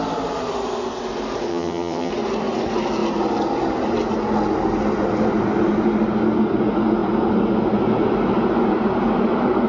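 NASCAR Truck Series V8 engines droning as a field of trucks runs past and around the track. The engine pitch falls as trucks go by near the start, then settles into a steady, many-engine drone.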